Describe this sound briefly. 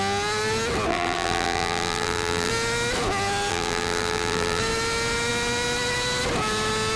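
Honda CBR1000RR-R Fireblade SP's inline-four engine at full throttle, accelerating up through the gears toward about 300 km/h. The pitch climbs steadily, broken by four quick upshifts, each a short dip. After each shift the rise gets slower as the bike nears top speed.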